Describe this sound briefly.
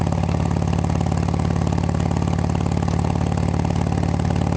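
2006 Harley-Davidson Road King Classic's Twin Cam 88 V-twin running steadily at cruising speed through aftermarket Cycle Shack exhaust pipes, heard from the rider's helmet.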